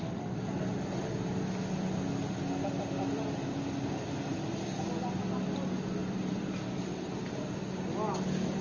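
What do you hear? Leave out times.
Supermarket ambience: a steady mechanical hum with a held low tone, and faint voices of other shoppers coming and going.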